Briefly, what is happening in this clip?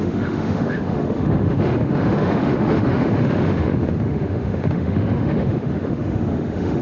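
Wind buffeting the microphone from a moving vehicle, over a steady rumble of road and engine noise.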